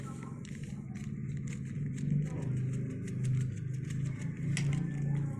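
Raw fish being mixed by hand and with a metal spoon in a bowl of wet kinilaw: soft wet squishing with scattered light clicks of the spoon against the bowl, and one sharp click about four and a half seconds in. A low steady hum runs underneath.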